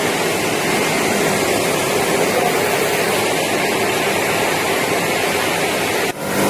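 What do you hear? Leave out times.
Banana chip production-line machinery running with a steady, loud hiss.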